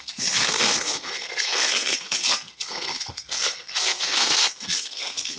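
Latex 260 modelling balloons rubbing against each other and against the hands as they are twisted and wound together, in irregular rustling bursts.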